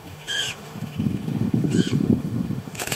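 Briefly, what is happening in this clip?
African elephants feeding close by in tall dry grass: low, crackly rustling and crunching in repeated bursts.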